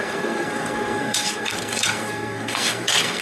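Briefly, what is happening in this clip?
A metal baking pan holding a foil-wrapped fish packet being handled with a cloth: a few short clinks and knocks.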